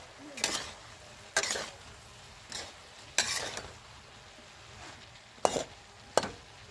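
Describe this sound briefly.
Metal spatula scraping and clinking against a steel wok as cabbage, onions and sliced pork are stir-fried, over a steady frying sizzle.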